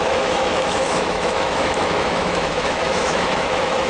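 Steady engine and road noise inside the cabin of a moving bus, with a faint constant hum.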